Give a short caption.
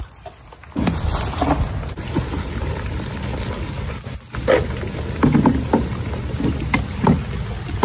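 Light rain pattering, with scattered sharp clicks and knocks of small plastic toy trash bins being grabbed, lifted and tipped into a plastic wastebasket.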